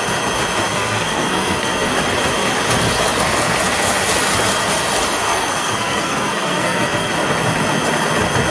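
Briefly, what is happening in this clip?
Vintage standard gauge electric toy trains running on three-rail track: a steady whirr of motor and wheels.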